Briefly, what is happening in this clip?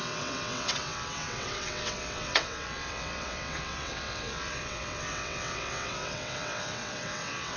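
Corded electric dog grooming clippers running steadily, buzzing as they are worked through a dog's short coat on the rear and legs, with a few sharp clicks.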